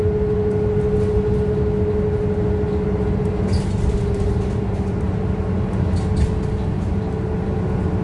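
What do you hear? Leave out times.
Scania K230UB city bus running at expressway speed, heard from inside near the front: a steady whine over engine drone and road noise, with scattered light clicks and rattles.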